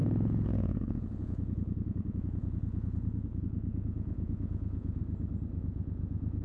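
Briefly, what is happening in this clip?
Triumph Scrambler 1200 XC's 1200 cc parallel-twin engine running under way, the throttle opened and closed several times so the engine note rises and drops back.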